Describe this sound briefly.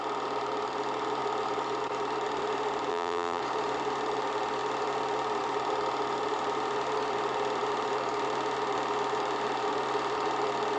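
8mm movie projector running: a steady, even mechanical whir with constant tones.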